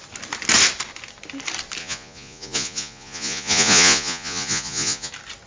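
Gift wrapping paper being torn and crinkled by small children's hands, with two louder rips, about a second in and about four seconds in.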